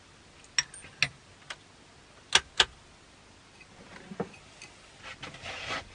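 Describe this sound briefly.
A ladle clinking against a slow cooker pot and a serving bowl as stew is dished up.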